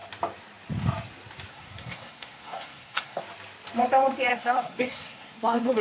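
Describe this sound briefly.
Onions and spices frying with a sizzle in a nonstick pan, a spatula scraping and stirring through them over and over.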